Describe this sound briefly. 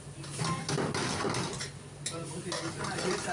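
Metal spoon scraping and clanking against a wok as food is stir-fried over a high gas flame, with sizzling. The sharp knocks and scrapes come irregularly, over a steady low hum.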